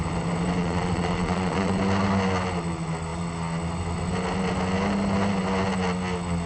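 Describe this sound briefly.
ST360 quadcopter's motors and propellers spinning up suddenly and running at flight speed, heard close up from on board: a loud steady buzz whose pitch wavers slightly with the throttle, with a thin high whine over it.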